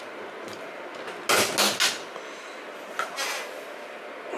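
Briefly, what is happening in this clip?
Plastic hard-drive enclosure parts clicking as the drive and case are pried and pressed apart: a few light ticks.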